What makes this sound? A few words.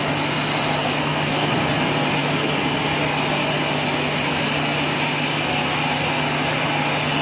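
welding arc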